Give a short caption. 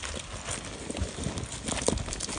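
A mule's hooves and a man's boots walking over dry, short grass: faint, irregular steps with no steady rhythm.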